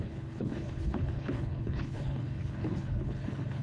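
Scattered knocks and thumps as a freshly landed black drum is handled in a landing net against a small boat's hull, over a steady low hum.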